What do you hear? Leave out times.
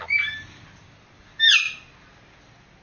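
Alexandrine parakeets calling: a run of short squawks and chatter.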